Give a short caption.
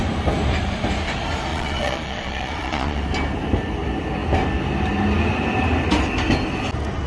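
Hakodate city streetcars running on street track, the tram's motors and steel wheels on the rails as one passes and another approaches.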